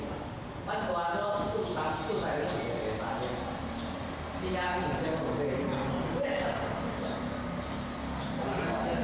In the square, in the temple
Zoom H2n MS+XY
Penghu County, Baisha Township